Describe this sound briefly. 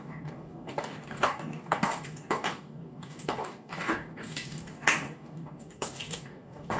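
Boiled crab leg shells being cracked and snapped apart by hand: a string of irregular sharp cracks and crunches.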